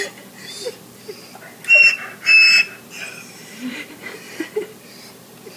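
Corgi giving a run of short, high, wheezy whines, the two loudest about one and a half and two seconds in.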